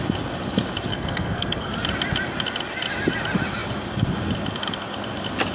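Muffled, irregular hoofbeats of a horse loping on soft arena sand, with a wavering horse whinny from about one and a half to three and a half seconds in.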